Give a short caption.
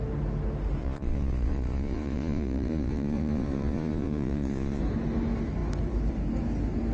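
Bus engine running.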